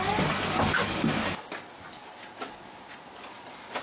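A few soft knocks in small-room noise. After about a second and a half it drops to near silence.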